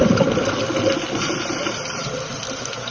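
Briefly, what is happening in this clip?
Underwater ambience recorded with the footage.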